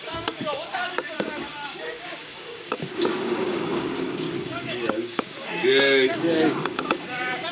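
Footballers' voices shouting and calling across the pitch, with one drawn-out shout about five and a half seconds in. A few sharp knocks of the ball being kicked sound through it.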